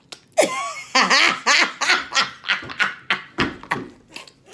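People laughing hard: a sudden outburst about half a second in, then rapid repeated bursts of laughter.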